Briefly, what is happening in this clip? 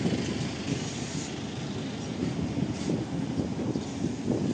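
City street traffic: a large vehicle running past with steady road and running noise that eases slightly as it goes.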